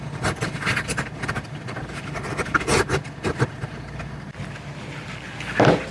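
Leather edge beveler scraping along the edge of a leather knife sheath blank, shaving off thin curls in short, irregular strokes. A single louder knock near the end.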